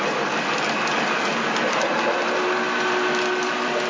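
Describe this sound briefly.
O-gauge model passenger cars rolling along three-rail track: a steady rumble of wheels with light scattered clicking.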